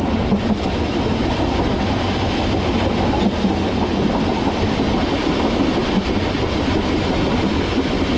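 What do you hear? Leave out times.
Vintage Manx Electric Railway electric tramcar running along its narrow-gauge track, heard from on board.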